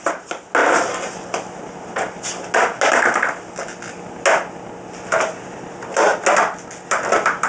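Skateboard on a bare concrete floor: the tail popping down, the deck clacking and the wheels slapping back onto the concrete as ollies are attempted, with sneaker scuffs in between. A series of separate sharp knocks, the loudest just after the start, about half a second in and just before the end, with a cluster around two and a half seconds in.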